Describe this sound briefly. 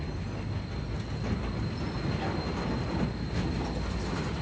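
A steady low rumble with many scattered clicks and a thin steady high whine, cutting in suddenly out of silence.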